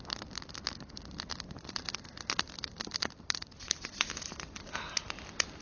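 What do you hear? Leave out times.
Campfire of dead branches crackling and popping with many irregular sharp snaps.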